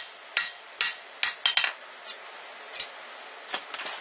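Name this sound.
hammer on anvil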